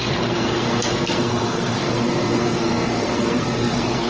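Steady hum of a small electric fan at a microsoldering bench, with a low, even drone. A few light clicks fall in the first second and a half.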